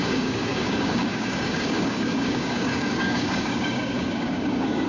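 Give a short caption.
A CSX freight train's empty bulkhead flatcars rolling past, a loud, steady sound of steel wheels on rail with clickety-clack over the rail joints.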